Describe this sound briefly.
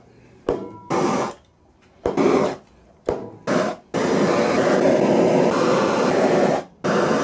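Handheld rotary tool cutting a circle out of a plastic storage tote lid.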